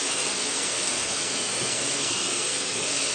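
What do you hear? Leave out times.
Shower running.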